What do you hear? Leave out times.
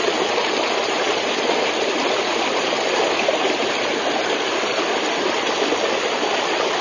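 Small rocky stream rushing steadily as it pours over a little cascade between boulders.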